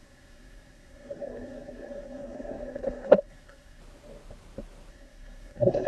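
Muffled sound of a camera held underwater in a river: a low hum for about two seconds ending in a sharp click, then a loud rush and splash of water near the end as the camera breaks the surface.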